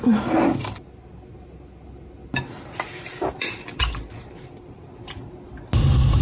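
Kitchen handling sounds: a sharp click as the cap of an oil bottle is opened, then scattered clinks and knocks of a bowl and utensils against a pot as pork goes in. About five and a half seconds in, a steady low rumbling hiss starts suddenly.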